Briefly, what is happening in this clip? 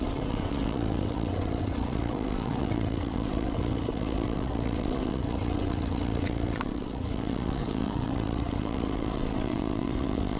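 Yamaha YZ450FX dirt bike's 450 cc single-cylinder four-stroke engine running at a fairly steady pitch while riding a trail.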